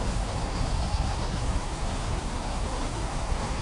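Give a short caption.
Steady, even hiss.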